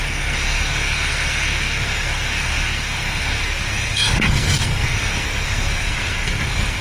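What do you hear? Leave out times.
Light plane's piston engine and airflow heard from inside the cockpit during approach and landing roll.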